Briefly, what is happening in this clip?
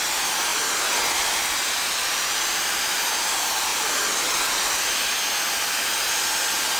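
Dyson Supersonic hair dryer blowing, a loud steady rush of air with most of its energy high in pitch.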